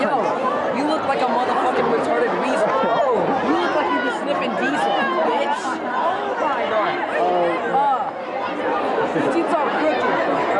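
Crowd chatter: many teenagers' voices talking over one another at once, a dense, unbroken babble.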